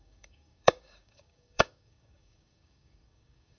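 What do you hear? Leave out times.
Cleaver chopping raw bird meat on a chopping block.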